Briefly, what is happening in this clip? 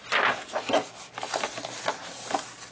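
Pages of a paperback coloring book being turned and smoothed flat by hand: a string of brief paper rustles and rubs.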